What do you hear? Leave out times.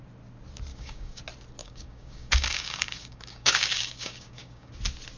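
Trading-card pack wrapper crinkling and tearing as a pack is ripped open.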